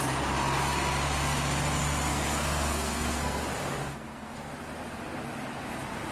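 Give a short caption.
Diesel city buses and car traffic passing on a downtown street.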